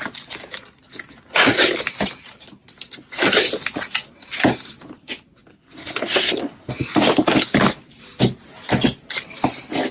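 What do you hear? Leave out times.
Cash envelopes and bills being pulled out of a budget binder: paper rustling and handling in irregular bursts.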